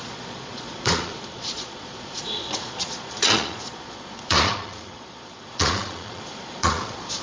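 Basketball shooting on a concrete court: the ball hits the backboard and rim and bounces on the concrete, making five sharp thuds spread one to two seconds apart.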